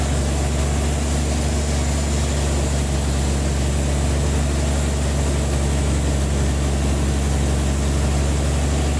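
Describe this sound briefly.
Large band sawmill's machinery running with a steady, loud low drone.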